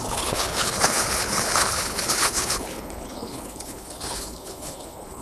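Plastic accessory bag crinkling and rustling as it is handled, busiest in the first three seconds and fainter after.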